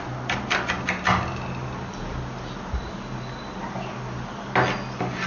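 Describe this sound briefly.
Chef's knife chopping garlic on a plastic cutting board.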